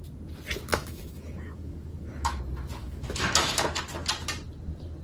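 Puppy's paws and claws tapping and scrabbling on a wooden floor as it plays: a few scattered clicks, then a brief flurry of scuffling a little past halfway.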